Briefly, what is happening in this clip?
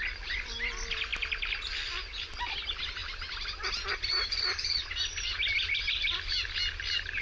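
Wetland chorus of many birds chirping and trilling together over a steady high-pitched drone.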